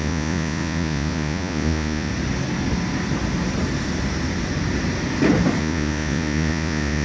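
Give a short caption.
Electric train running at speed, heard from inside the car.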